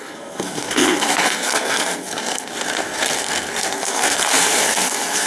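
Thin plastic wrapping crinkling and rustling as it is handled and pulled off a keyboard, a run of small irregular crackles that begins just under half a second in.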